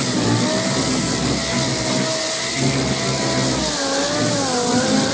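Air-powered Bondo hog sander with 40-grit paper sanding filler on a truck's wheel arch. Its motor gives a steady whine that dips and rises in pitch as the pad is pressed and moved, over the hiss of air and grit.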